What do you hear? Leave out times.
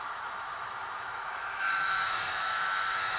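A JoolTool power sharpening tool's electric motor running with a steady whine.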